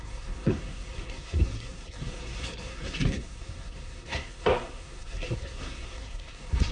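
A piece of drywall being handled and test-fitted into a wall opening: about five knocks against the countertop and wall, with scraping and rubbing between them.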